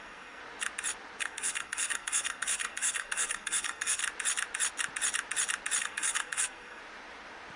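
Smartphone camera shutter sound played through the phone's speaker as a 16-shot burst fires: a rapid, even run of sharp clicks, about four a second, lasting some six seconds.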